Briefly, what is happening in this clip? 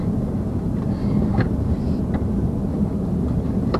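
Steady low rumble of a car driving, heard inside the cabin: tyre and engine noise.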